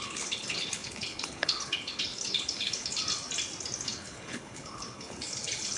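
Ghee crackling faintly as it melts in a hot kadai, a scatter of small ticks and pops.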